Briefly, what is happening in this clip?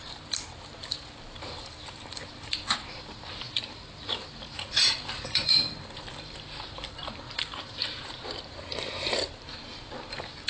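Eating at the table: a spoon clicks and scrapes against a ceramic plate and bowl, mixed with crunching and chewing as a cooked prawn is peeled by hand and eaten. Scattered sharp clicks.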